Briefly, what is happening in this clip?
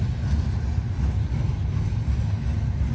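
Freight train cars rolling past on the rails: a steady, loud, low rumble with a faint tick here and there.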